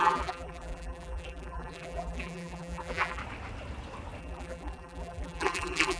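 A man breathing out hard in pain from very spicy food: a short breath near the start, then a longer, harsher hiss of breath about five and a half seconds in as he doubles over, over a low steady hum.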